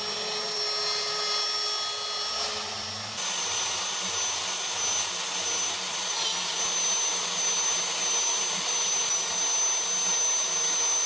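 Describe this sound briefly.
DeWalt compact router running as a CNC spindle.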